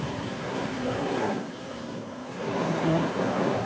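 Industrial food mixer with a stainless-steel bowl running steadily as it churns a thick bean-and-rice-cake mass, a continuous machine hum that grows a little louder toward the end.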